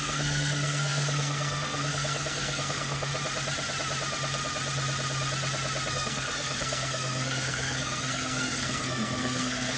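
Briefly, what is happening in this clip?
Brass Hero steam engine spinning fast on its steam jets: a steady hiss with a high whistling tone that wavers up and down, over a low hum that shifts in pitch.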